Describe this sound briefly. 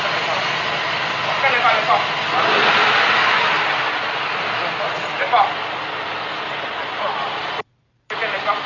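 Street noise of people talking over a running vehicle engine.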